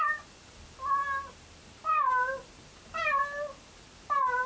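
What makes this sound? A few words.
cat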